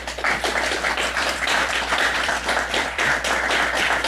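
Audience applauding: many hands clapping together in a steady, fairly faint burst of applause.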